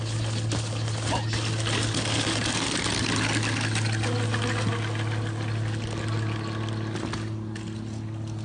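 A steady low hum with a few overtones above it, which stops shortly before the end. A brief rush of noise comes about two and a half seconds in.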